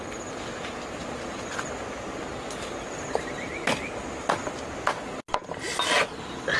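A large cleaver chopping a cooked duck into pieces on a chopping block: five sharp chops about half a second apart, starting about three and a half seconds in.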